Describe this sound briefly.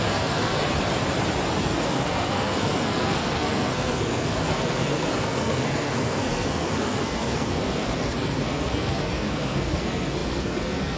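Steady rush of river water pouring over a low weir, an even roar with no change throughout.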